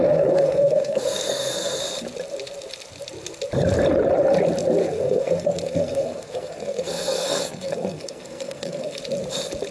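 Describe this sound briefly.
Scuba diver breathing through a regulator underwater.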